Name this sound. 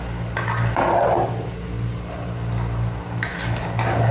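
stirring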